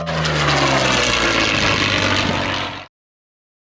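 Propeller aircraft engine running with a steady low drone that falls slightly in pitch, as in a passing flight. It cuts off abruptly about three seconds in.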